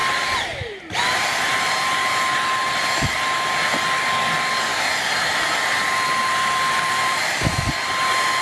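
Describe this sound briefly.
Dyson V6 cordless stick vacuum running with a steady high whine over the rush of suction.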